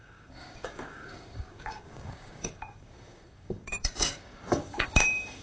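Forks clinking against plates at a meal table: scattered light clicks and short ringing clinks, coming thicker in the second half.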